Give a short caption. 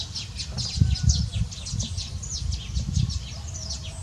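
Many small birds chirping: a dense run of short, high, downward-sweeping chirps with a few brief whistled notes. There are occasional low bumps.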